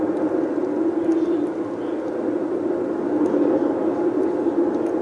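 Steady low background rumble, with a few faint ticks of a female Eurasian bullfinch pecking at seeds on a wooden feeder tray.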